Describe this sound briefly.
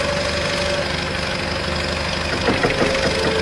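Engine idling steadily with an even, low drone, like a tractor's diesel.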